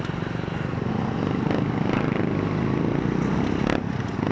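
A Suzuki Smash 115 underbone motorcycle's single-cylinder four-stroke engine running while riding, heard with road noise. It gets louder about a second in and dips briefly near the end.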